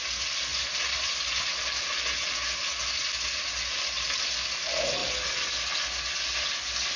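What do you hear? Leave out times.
Flour-dredged beef pieces frying in hot butter and olive oil in a Dutch oven, a steady sizzle as the fat comes up to heat, with a few faint clicks.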